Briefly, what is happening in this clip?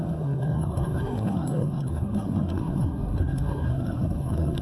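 A car driving on a town road, heard from inside the cabin: a steady rumble of engine and tyre noise with light rattling clicks.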